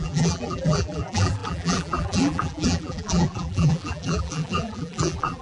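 Stone mano scraping back and forth over a metate, grinding by hand in steady rough strokes about two a second.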